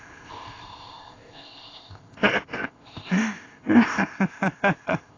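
Goats bleating: a few faint wavering calls, then from about halfway a rapid run of loud, short bleats.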